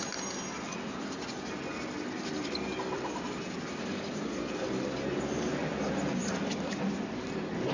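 A damp cloth rubbed back and forth over an electric iron's metal soleplate to scrub off rust: a soft, scratchy rubbing with many small clicks. A slightly louder knock near the end.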